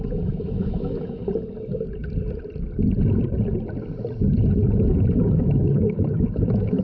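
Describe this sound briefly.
Open-circuit scuba regulator underwater.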